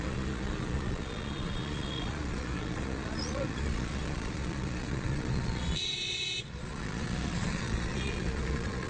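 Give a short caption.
Busy city road traffic heard from a moving vehicle: a steady hum of engines, with horns honking now and then.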